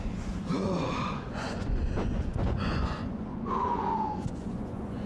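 A rock climber breathing hard, gasping and grunting with effort while climbing a steep overhang, with a sharp breath near the end.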